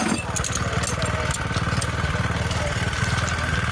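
Small petrol engine of a Cambodian bamboo train (norry) idling steadily, with a loud metallic clank about a third of half a second in as a metal wheel axle is lifted off the rail, then a few lighter knocks.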